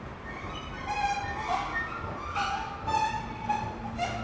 Lindower Str., Berlin, Deutschland - The Escalator Acts Up/Die Rolltreppe spielt auf
S-Bahn station Berlin Wedding. At noon. Many people come out of the subway, drive up the escalator in a glass-roofed room to the S-Bahn, others go down the steps next to it to the subway. In between is the busy Müllerstraße. All the sounds come from this escalator. I walk around and take the stairs. Most people react unmoved to the sounds as if it were everyday life in Berlin. Three hours later, the escalator is noiselessly rhythmic again.
S-Bahn Station Berlin Wedding. Mittags. Viele Leute kommen aus der U-Bahn, fahren die Rolltreppe in einem glasüberdachten Raum zur S-Bahn hoch, andere gehen die Stufen daneben zur U-Bahn runter. Dazwischen die vielbefahrene Müllerstraße. Die Geräusche kommen alle nur von dieser einen Rolltreppe. Ich umlaufe und befahre die Treppe. Die meisten Menschen reagieren unbewegt auf die Geräuschkulisse, als sei das Alltag in Berlin. Drei Stunden später ist die Treppe wieder geräuschlos rhythmisch.
Berlin, Germany